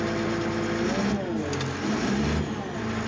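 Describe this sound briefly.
Cat D5 bulldozer's diesel engine running, heard from inside the cab. It holds a steady note.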